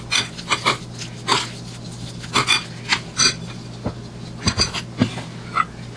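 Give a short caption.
Metal spoon stirring a mayonnaise salad in a ceramic bowl.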